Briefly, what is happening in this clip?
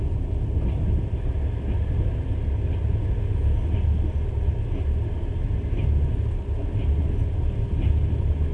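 Moving passenger train heard from inside the carriage: a steady low rumble of the wheels on the track, with a few faint clicks scattered through it.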